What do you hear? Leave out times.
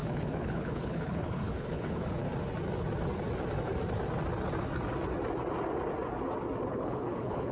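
Automatic gantry car wash machine working over a car, heard from inside the cabin: a loud, steady rush of water spray and machine noise.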